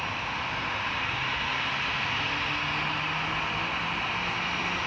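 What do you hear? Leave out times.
Airbus A319 jet engines running at taxi power: a steady whine and rush of air that grows gradually louder.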